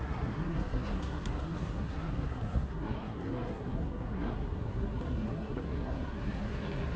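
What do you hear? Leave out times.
Steady road and traffic noise from a moving car in city traffic: tyre and air rush with the hum of nearby vehicle engines, and a couple of brief knocks.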